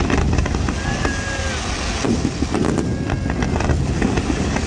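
Fireworks display: clusters of sharp bangs and crackles from comets firing and aerial shells bursting, over a steady low rumble.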